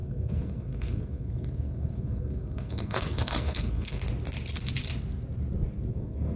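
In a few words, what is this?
plastic wrap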